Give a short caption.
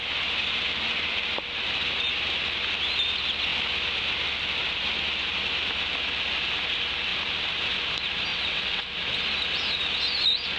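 Steady rain hiss on a bald eagle nest-cam microphone.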